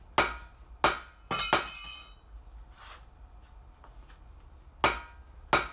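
Hammer blows on the end of a long bearing-driver bar, driving a balance shaft bearing into the bore of a 3.7L Jeep engine block. Six sharp metallic strikes come in pairs, with a pause of about three seconds before the last two. The middle pair leaves a short metallic ring.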